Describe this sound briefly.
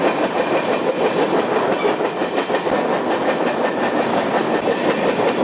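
Steady rumble and clatter of a moving freight train, heard from on board an open-sided freight car.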